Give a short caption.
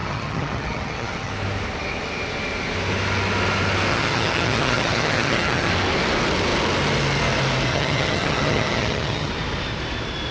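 Diesel tractor engines running as a line of tractors drives past one after another, the sound swelling as each one comes close and easing between them.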